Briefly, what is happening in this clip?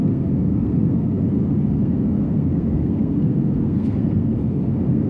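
Steady cabin noise inside an Airbus A320 climbing out after take-off: its jet engines and the airflow over the fuselage heard from a window seat over the wing, a low, even rumble.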